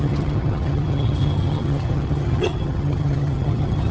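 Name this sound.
car traffic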